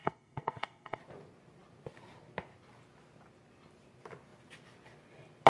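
Light clicks and scrapes of a spatula scraping whipped topping out of a plastic tub into a stainless steel bowl, most of them in the first second or so, thinning out after that. Near the end come a few faint knocks as the tub and spatula are put down.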